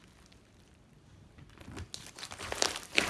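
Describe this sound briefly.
Pink slime mixed with foam beads and glitter being squeezed and stretched by hand, giving sticky crackling and popping.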